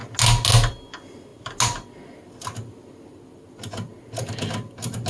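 Mechanical clicks from the front-panel controls of a 1968 Telequipment S54AR oscilloscope. First come a few loud separate clicks as the time/cm rotary switch is turned through its detents. Then, from about three and a half seconds in, a quick run of lighter clicks as the trigger selector push buttons are pressed.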